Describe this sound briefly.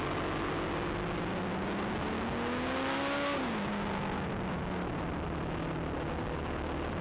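Motorcycle engine under way.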